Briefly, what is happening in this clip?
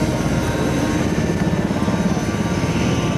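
C-130 Hercules' four turboprop engines running steadily at close range, with a fast, even pulsing from the propellers.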